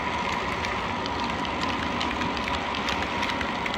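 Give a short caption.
H0-scale model train running on the track: a steady thin electric-motor whine with a scatter of small, irregular clicks and rattles from the wheels on the rails.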